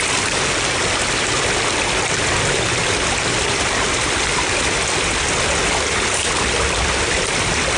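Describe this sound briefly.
Shallow rocky stream running steadily over stones, a constant rush of water, with a few faint clicks now and then.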